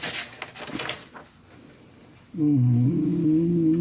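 Sheets of a printed manual rustling as pages are handled and turned, then a low, drawn-out hum in a man's voice for about two seconds near the end, with a sharp click just before it stops.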